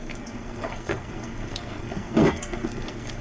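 Hands squeezing and squelching wet sourdough dough in a stainless steel bowl as salted water is worked in, a run of small wet clicks and smacks with one louder one about two and a half seconds in.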